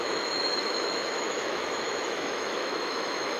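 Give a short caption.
Freight train rolling through the valley below, heard as a steady distant rumble.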